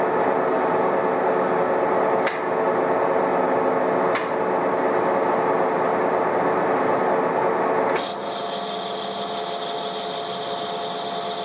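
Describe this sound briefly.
TOS SN63B metal lathe taking a heavy roughing cut on a metal wheel hub: the spinning chuck and the indexable insert scraping off metal make a steady hiss with several steady whining tones.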